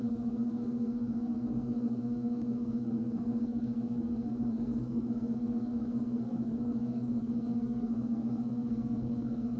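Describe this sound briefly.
A steady low hum on one unchanging pitch, with fainter overtones, like a running appliance or electrical hum.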